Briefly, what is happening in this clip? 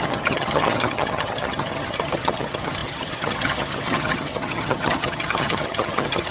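Golf cart driving along a dirt path: tyres crunching and rattling over the ground, with scattered small knocks and a faint steady hum underneath.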